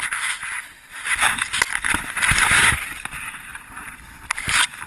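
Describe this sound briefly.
Jacket fabric rubbing and knocking against a body-worn camera as the wearer moves, an irregular scraping rustle broken by many sharp knocks.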